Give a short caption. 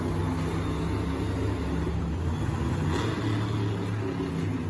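Monster truck engines, supercharged V8s, running loudly and steadily in the arena.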